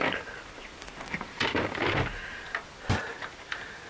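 Scattered light clicks and knocks of handling as a battery is set back into its plastic battery box, with one sharper knock about three seconds in.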